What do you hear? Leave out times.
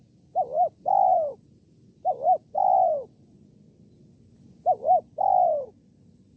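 Spotted dove singing.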